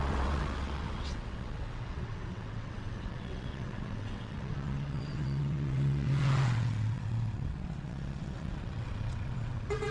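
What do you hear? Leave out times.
Roadside traffic: heavy diesel trucks rumbling.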